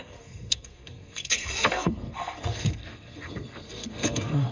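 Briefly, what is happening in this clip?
Irregular clicks, knocks and rustling as faucet supply hoses and their metal fittings are handled and fed through a sink cabinet.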